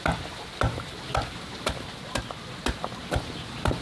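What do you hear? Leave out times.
Bamboo pestle pounding fresh turmeric root in a bamboo-tube mortar.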